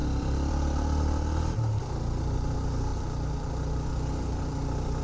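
Motorcycle engine running under load while climbing a steep hill road, with a change in its note about one and a half seconds in.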